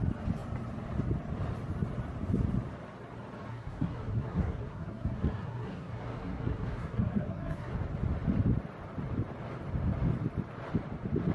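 Wind noise on the microphone: an uneven low rumble and buffeting, rising and falling, from a strong air-conditioning draft blowing down from overhead.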